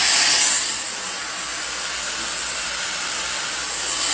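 Dyson cordless stick vacuum running, a steady rushing hiss with a high whine on top. It is loudest at first, drops back about a second in, and rises again near the end.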